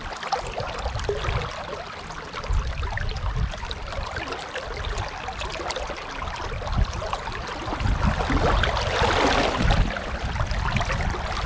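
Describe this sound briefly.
Rushing river water, a steady wash of noise over a low rumble that swells and fades unevenly.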